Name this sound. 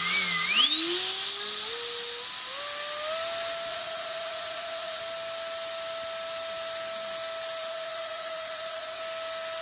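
ducted fan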